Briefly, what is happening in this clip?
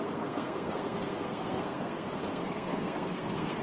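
Colas Rail Class 70 diesel freight locomotive passing close by.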